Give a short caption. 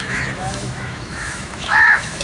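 House crows cawing while feeding in a flock: a series of short caws.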